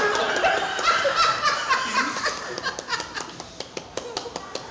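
A man imitating a Tobata walking tractor's engine with his mouth and cupped hands: a run of sharp clicks, with laughter over the first part.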